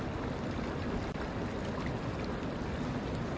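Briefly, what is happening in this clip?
Fast-flowing river water rushing steadily, an even broad rush with no pauses.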